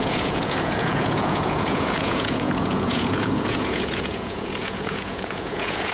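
Clear plastic bag and rolled diamond painting canvas rustling and crinkling as the canvas is rolled up and pushed back into the bag. The rustling is steady, with a few sharper crackles and a louder one near the end.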